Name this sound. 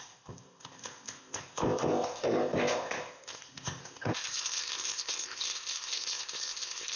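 faucet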